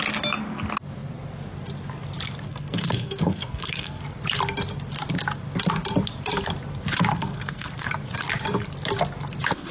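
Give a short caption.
Foam-bead slime (floam) squeezed and pressed by hand, a dense crackle of tiny foam beads.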